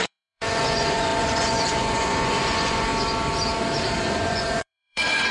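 Steady outdoor vehicle and road noise with a faint steady whine, cut off twice by short dead-silent gaps where clips are spliced. Near the end it comes back louder and rougher.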